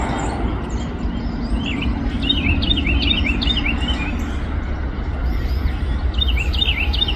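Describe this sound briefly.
A songbird chirping in repeated short bursts, over the low rumble and hum of an approaching diesel freight locomotive that grows steadily louder.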